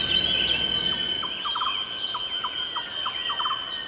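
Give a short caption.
Tropical rainforest soundscape: many birds calling and chirping over a steady high insect drone.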